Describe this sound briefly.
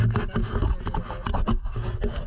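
Metal bicycle knocking, clattering and scraping against a bridge's concrete ledge and railing as it is hauled up on a magnet-fishing rope, with rough handling noise on the microphone.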